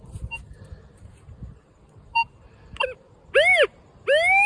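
Minelab Vanquish 540 metal detector in pinpoint mode. A couple of short single beeps, then a tone that swoops up and back down in pitch as the coil passes over the target, then climbs to a steady high tone: the rising pitch marks the coil closing in on the buried target.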